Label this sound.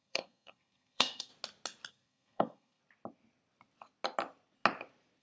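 object handling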